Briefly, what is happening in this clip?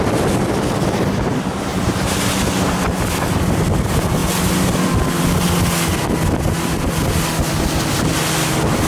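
An engine running steadily under heavy wind noise on the microphone.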